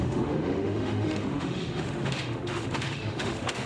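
Lowrider cars hopping on hydraulic suspension: repeated short metallic clanks and rattles over the steady low rumble of engines.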